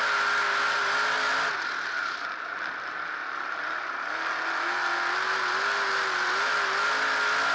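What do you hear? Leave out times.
A 360 sprint car's V8 engine, recorded close on board, running hard on a dirt oval.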